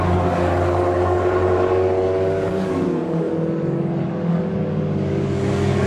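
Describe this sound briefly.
Several racing cars passing one after another, loud engines revving up and falling back in pitch again and again through gear changes.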